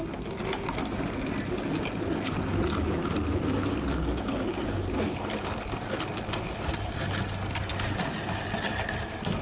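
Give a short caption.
Model railway trains running: small electric locomotive motors whirring steadily, with wheels clicking over rail joints and points.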